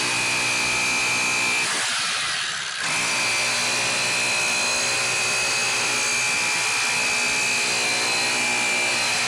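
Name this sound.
rotary hammer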